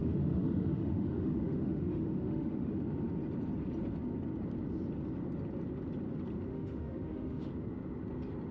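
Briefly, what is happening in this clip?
Cabin noise of a Boeing 737 MAX 8 on its landing rollout.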